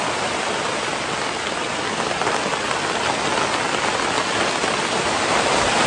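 Steady rain falling on a fabric screen-tent canopy overhead, a dense, even hiss that grows slightly louder toward the end.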